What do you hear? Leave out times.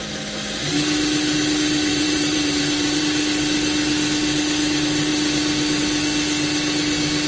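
Electric drill motor running steadily as it spins a 24-gauge core wire, winding a thin nichrome wrap wire onto it to form a Clapton coil.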